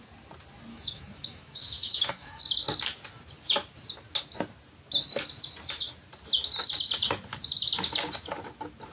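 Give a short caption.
Baby chickens peeping: a busy run of short high-pitched peeps from several chicks, in spells broken by brief pauses. Scattered sharp taps sound through it.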